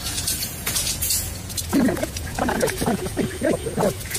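Scattered light clicks and rattles of welded wire mesh being unrolled and handled on the ground, with faint voices talking in the second half.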